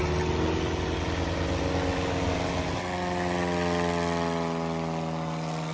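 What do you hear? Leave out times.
Single-engine light propeller aircraft flying low past.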